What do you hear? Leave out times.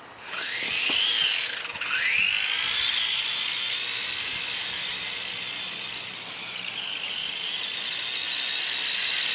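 Electric motor of a radio-controlled car whining at high pitch as the car drives.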